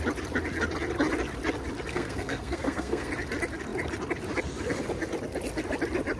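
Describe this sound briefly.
A large flock of ducks quacking and chattering without pause, many birds calling over one another.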